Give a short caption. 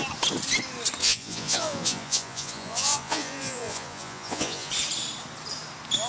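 Tennis rally on an outdoor hard court: many sharp racket-on-ball hits and ball bounces at irregular intervals, with short squeaks of tennis shoes on the court surface.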